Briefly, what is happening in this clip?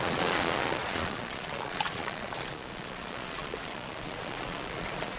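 Ocean surf washing onto a beach: a steady hiss of small waves.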